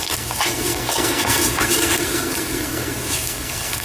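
Twine being unwound from a cardstock journal folio and the folio handled: light paper-and-string rustling, with several soft taps and clicks in the first two seconds, quieter after.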